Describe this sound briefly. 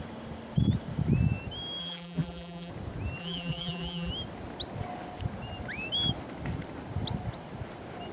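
Shepherd's whistle commands directing a sheepdog.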